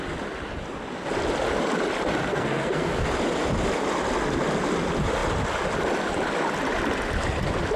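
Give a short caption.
Gale-force wind buffeting the microphone over waves washing against the rocks.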